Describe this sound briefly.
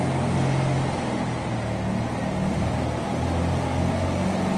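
Volkswagen Beetle's air-cooled flat-four engine running, its low note shifting up and down with the revs.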